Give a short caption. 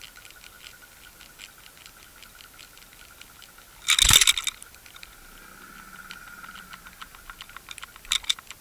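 Underwater sound picked up by a Water Wolf camera towed on a line.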